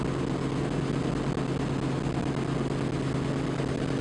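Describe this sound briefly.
Helicopter cabin noise in flight: a steady low drone from the rotor and engine under a loud rushing noise.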